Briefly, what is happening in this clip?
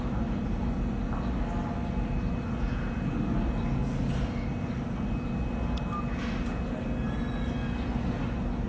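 Steady low background rumble with a faint, steady high-pitched tone running through it, and a few scattered light clicks.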